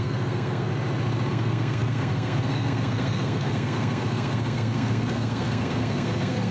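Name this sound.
diesel locomotive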